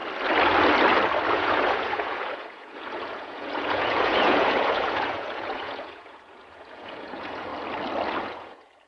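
Rushing water, a steady hiss and rumble that swells and fades three times.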